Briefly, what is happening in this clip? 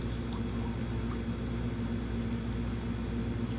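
Steady low hum of a running household appliance, with a few faint scattered clicks.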